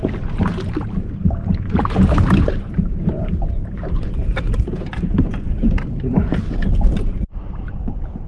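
Irregular knocks and clicks of handling on a fishing kayak, with water noise over a steady low rumble. The sound drops sharply quieter about seven and a half seconds in.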